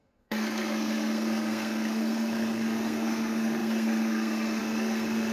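Electric mixer grinder (mixie) switched on about half a second in and running steadily at full speed, grinding coriander leaves, peanuts, chillies and curd into a wet chutney paste, with a steady low hum under the whirr.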